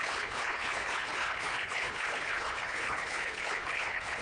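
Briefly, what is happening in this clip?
Audience applauding.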